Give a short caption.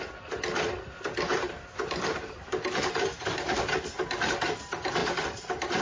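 Spoon-making machinery in a steel spoon factory: fast, uneven metallic clattering and clicking, with a steady hum underneath.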